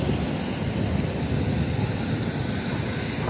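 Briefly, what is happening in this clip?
Steady low outdoor background rumble with no distinct single event.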